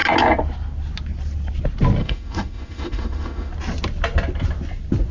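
Small clicks, taps and scrapes of metal as the water pump housing of a Mercruiser MR sterndrive is worked loose and lifted up the driveshaft, with one louder rasp near the start.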